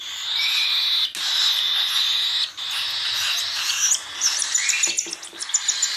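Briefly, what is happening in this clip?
Cockatiel chicks about 25 days old giving raspy begging calls while being hand-fed from a syringe. The calls come in runs of fast, even pulses broken by short pauses.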